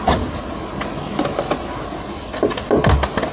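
Irregular plastic clicks and rattles from a Nerf blaster and its drum magazine being handled, with a louder knock about two and a half seconds in.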